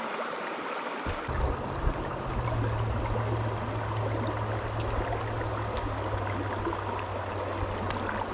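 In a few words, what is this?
creek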